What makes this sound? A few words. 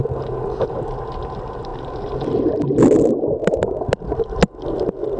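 underwater water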